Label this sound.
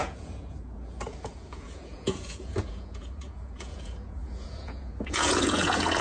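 water dispenser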